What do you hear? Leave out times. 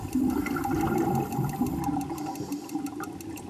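Scuba regulator exhaust bubbles recorded underwater, a gurgling rush that swells and fades in repeated bursts with the breaths, over a steady tone.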